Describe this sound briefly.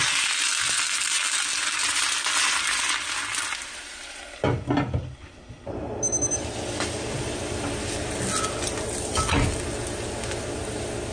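Shredded-potato hash brown frying in oil, with a steady sizzle.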